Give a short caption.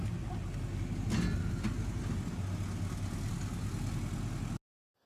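Old pickup truck's engine running steadily, heard from inside the cab.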